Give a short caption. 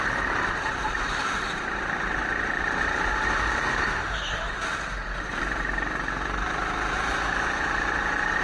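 Go-kart engine heard from the driver's seat, running hard under throttle and dropping off briefly several times as the driver lifts for corners.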